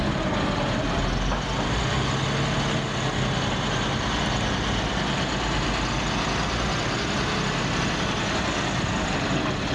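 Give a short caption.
Caterpillar 3126 inline-six turbo diesel of a Sterling LT7500 dump truck running steadily.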